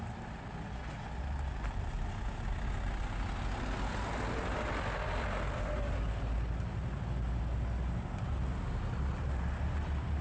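Road traffic on a wet road: a steady low rumble of truck and car engines moving slowly past, with tyre hiss on wet asphalt swelling and fading as a vehicle passes about four and a half seconds in.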